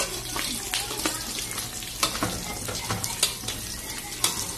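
Sapsap (ponyfish) frying in hot oil in a metal wok: a steady sizzle with frequent sharp pops and crackles of spitting oil.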